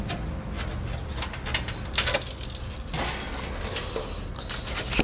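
Light knocks and clatter of things being handled and set down, over a steady low outdoor rumble. A bird coos faintly a couple of times.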